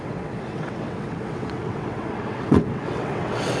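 Rear door of a 2014 Audi Q3 being shut: one solid thump about two-thirds of the way in, over steady outdoor background noise.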